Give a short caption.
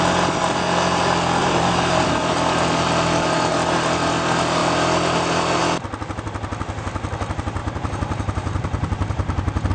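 ATV engine running steadily at cruising speed, heard from on board along with wind and gravel-road rumble.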